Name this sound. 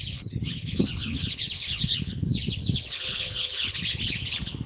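sparrow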